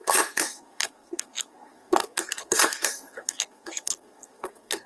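Mini shotgun shells being pushed one by one into the tube magazine of a Mossberg 590A1 pump shotgun fitted with a cartridge adapter: a string of short, sharp clicks of shell against shell stop and follower, at irregular intervals.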